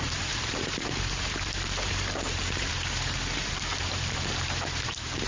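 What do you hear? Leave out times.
Steady rain falling, a constant hiss with many separate drops striking close by at irregular moments.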